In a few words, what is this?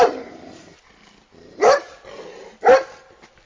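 dog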